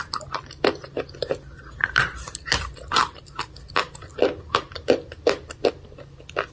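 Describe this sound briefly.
Chewing and crunching a big piece of white chalk dipped in paste.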